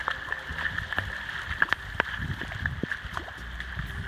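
Small hailstones and rain falling on a flooded street and wet lawn: a steady hiss of water with many scattered sharp ticks of individual stones striking.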